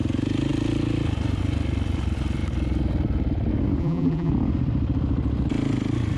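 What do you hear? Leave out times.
Enduro motorcycle engine running continuously under load, its revs rising and falling as the throttle is opened and eased off.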